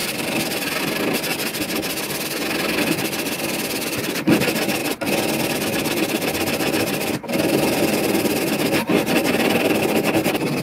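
A perforated diamond plate rubbed quickly back and forth along the flat of a steel knife blade clamped in a vise, a continuous rasping scrape as the blade's surface is hand-abraded during restoration. The stroking breaks off for an instant a few times, about halfway through and near the end.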